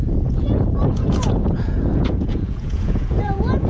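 Wind buffeting the microphone over water sloshing against a small boat's hull, a loud low rumbling noise, with a few sharp clicks about a second in.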